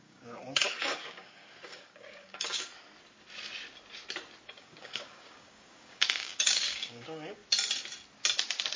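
Small screws and plastic vacuum parts clinking and rattling as they are handled and set down, in several short bursts with the densest clatter near the end.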